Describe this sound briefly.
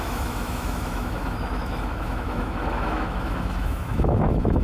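Heavy diesel engine of earthmoving machinery running steadily, its pitch shifting a few times under changing load.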